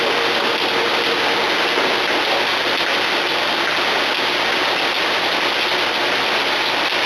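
Onions and eggplant sizzling steadily in a frying pan, with irregular knife taps on a cutting board as a green pepper is chopped. One sharper knock comes about six and a half seconds in.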